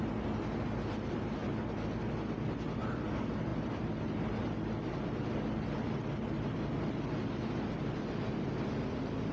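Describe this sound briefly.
Gas brazing torch flame running steadily on a copper refrigerant tube, over a constant low hum.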